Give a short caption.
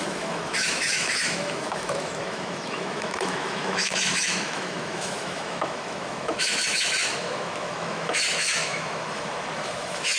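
Hand tools working a scooter's front brake caliper: repeated short metallic scraping, rasping strokes with scattered sharp clicks, as a clamp is used to push the caliper pistons back in.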